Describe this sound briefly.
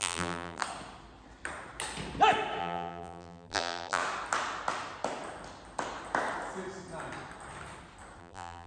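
Table tennis rallies: the ball clicks sharply off the bats and the table in quick irregular runs, pausing between points.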